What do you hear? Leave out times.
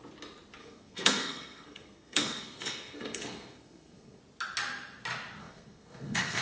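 Light clicks and knocks of glass bottles, weights and pans being handled on a pharmacy plate balance while a container is tared. There are about seven short, sharp knocks at irregular intervals, each dying away quickly.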